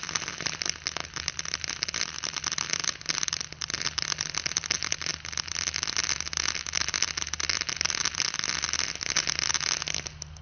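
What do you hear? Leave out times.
Moby Dick ground fountain firework spraying sparks.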